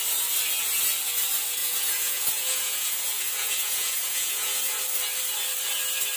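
Small handheld electric grinder with a wire brush running steadily against the inside of a steel scooter fender, a motor whine under a harsh scouring hiss as it strips rust and corrosion. The scouring fades near the end.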